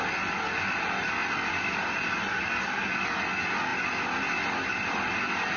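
Electric bench buffer motor running at a steady speed, its cloth buffing wheel pressed against a plastic car headlight lens to polish it. The sound is loud and even throughout.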